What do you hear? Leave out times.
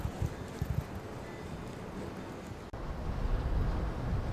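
Wind buffeting the microphone in uneven low rumbles.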